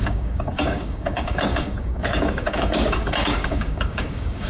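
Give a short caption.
Irregular metallic clicks and clinks of a hex key turning a bolt into a motorcycle pannier rack mount.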